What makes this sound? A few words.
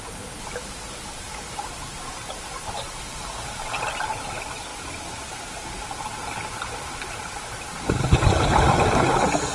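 scuba bubbles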